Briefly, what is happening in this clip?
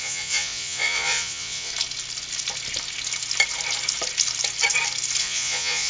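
Bacon sizzling and crackling in hot fat in an electric fry pan.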